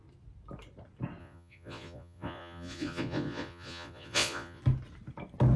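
Wet bathroom sounds of teeth being brushed with salt: irregular splashing and scrubbing noises, with two sharp, louder sounds about four and a half and five and a half seconds in.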